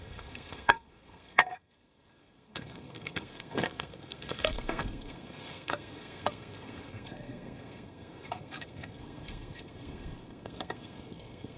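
Thin wooden kindling being split and snapped on a log chopping block, with two sharp cracks, then about a second of dead silence. After that, sticks of firewood are knocked and laid onto campfire embers, with scattered light clicks and crackles.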